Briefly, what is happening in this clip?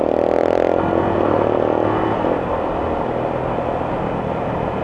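A motorcycle engine running steadily as the bike rides along, heard from the rider's own position on the bike.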